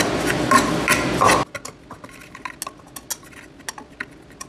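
Wire whisk stirring dry besan flour and spices in a ceramic bowl, its wires giving irregular light clicks and taps against the bowl, sparser and fainter after about a second and a half.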